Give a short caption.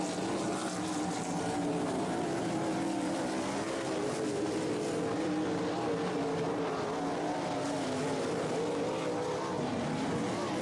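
Several racing engines running together in a race, their pitches continually wavering up and down as the vehicles accelerate and lift, with no single sudden event.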